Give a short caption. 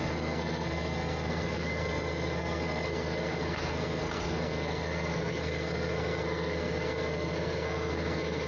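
A motor-driven machine starts up and runs steadily with a constant hum and a faint high whine.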